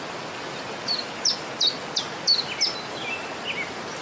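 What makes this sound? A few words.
birds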